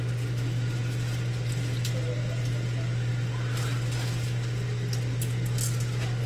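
A steady low hum, with faint scrapes and clicks of a silicone spatula stirring a ground beef and green bean mixture in a skillet.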